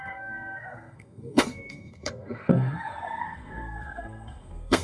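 A rooster crowing twice, with two sharp air rifle shots about three seconds apart, louder than the crowing.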